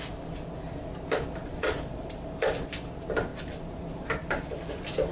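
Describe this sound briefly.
Kitchenware being handled at a counter: scattered light clicks and knocks.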